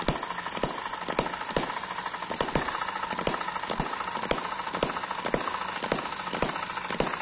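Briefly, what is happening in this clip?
M19 miniature vertical four-stroke hit-and-miss model engine running.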